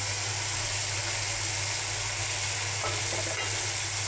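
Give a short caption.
Shredded potatoes sizzling in hot oil in a pan as a metal spatula stirs them.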